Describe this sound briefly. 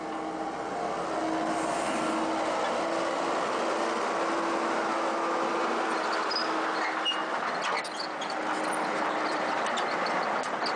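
Komatsu PC78MR-6 compact excavator working: the diesel engine and hydraulics run with a steady hum, broken by several bursts of scraping and knocking from the digging bucket.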